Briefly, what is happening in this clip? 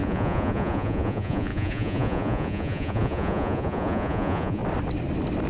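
Wind buffeting the microphone of a handlebar-view camera on a mountain bike rolling along a dirt singletrack, mixed with tyre noise on the dirt and short knocks from the bike over bumps.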